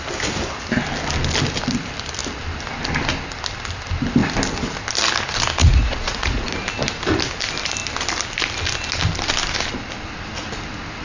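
Plastic card sleeves and packaging crinkling and rustling as they are handled, in irregular bursts that are busiest in the middle and thin out near the end.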